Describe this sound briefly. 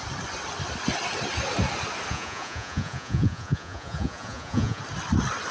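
Small sea waves breaking and washing over a rocky, seaweed-strewn shore.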